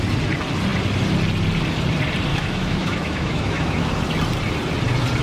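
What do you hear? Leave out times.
Martabak telur frying in shallow oil on a flat iron pan over a gas flame. Steady sizzling of the oil together with the rush of the burner.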